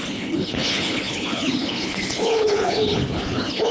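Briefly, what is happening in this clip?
Birds calling.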